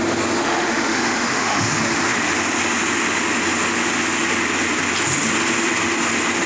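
Diesel engine of a trailer-mounted concrete pump running steadily as it pumps concrete.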